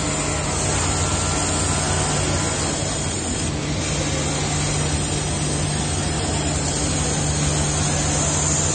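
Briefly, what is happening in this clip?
Steady din of industrial sewing machines on a garment factory floor, including a Juki overlock machine gathering a sleeve frill, with a constant low hum. Several short bursts of high hiss come and go.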